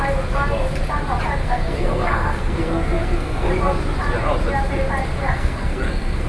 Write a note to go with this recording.
In front of the entrance convenience stores, Sony PCM D50 + Soundman OKM II